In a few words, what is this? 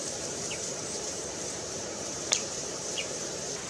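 boiling water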